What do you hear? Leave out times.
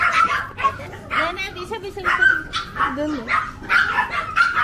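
Indian Spitz puppies yipping and barking in quick runs of short, high yaps while jumping up for watermelon held out to them.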